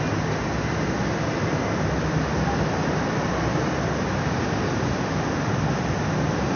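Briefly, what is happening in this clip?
Light rail (LRT) train moving along the station platform.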